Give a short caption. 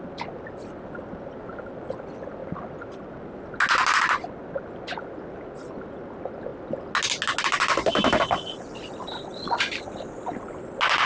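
Short bursts of rapid ratcheting clicks from hand work on a rewound water-cooler motor during reassembly, several times with quiet gaps between.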